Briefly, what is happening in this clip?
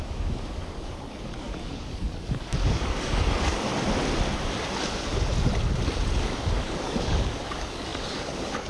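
Sea waves washing against the rocks and concrete tetrapods of a breakwater.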